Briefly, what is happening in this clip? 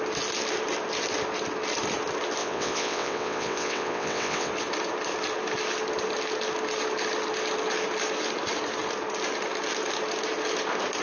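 Plastic courier mailer bag crinkling and tearing as hands pull it open, with a few sharper snaps of the plastic.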